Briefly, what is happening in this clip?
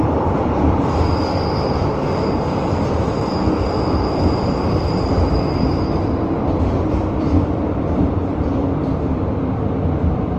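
Interior of an MTR M-Train subway car running through the tunnel: a loud, steady rumble of wheels and running gear.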